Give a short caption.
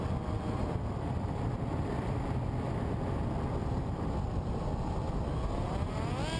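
Electric motor and propeller of an FPV model aircraft, heard through its onboard camera.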